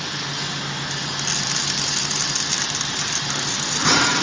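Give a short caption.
Robotic wire-fed (MIG/MAG) arc welding on a steel beam: a steady arc noise with a low steady hum beneath it and a few sharp clicks along the way.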